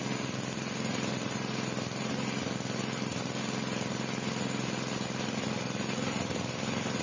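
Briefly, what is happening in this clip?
Air compressor running steadily while a spray gun hisses, spraying primer.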